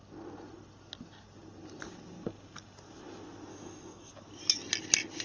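Handling noise: a few light clicks, then a quick run of sharp clicks and taps about four and a half seconds in, over faint room hiss.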